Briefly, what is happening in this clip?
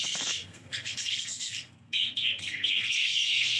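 Budgerigars chattering and warbling together in a run of bursts, with brief pauses between them.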